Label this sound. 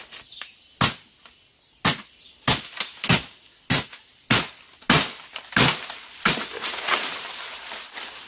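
hand tool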